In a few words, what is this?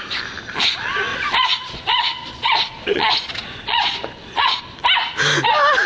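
dog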